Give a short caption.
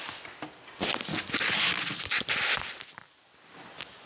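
Stiff-bristled broom sweeping across a wooden surface close by: scratchy swishing strokes.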